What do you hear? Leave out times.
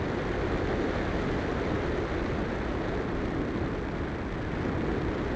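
Airflow rushing over the onboard camera's microphone on an RC glider in flight: a steady, loud noisy rush that swells and eases a little, with no clear motor whine.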